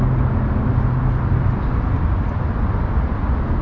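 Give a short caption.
Steady low rumble of city traffic.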